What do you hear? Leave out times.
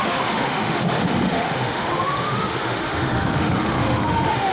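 A siren wailing.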